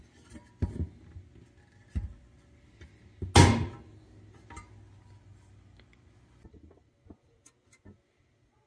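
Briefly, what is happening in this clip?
Parts of a pressed-steel Tonka toy pickup being fitted together and set down on a wooden workbench: scattered clicks and knocks of metal and plastic.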